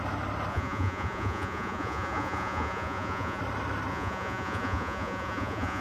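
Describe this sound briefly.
A tracked forestry carrier's YaMZ-238D V8 diesel engine running steadily at an even speed, with a constant low drone.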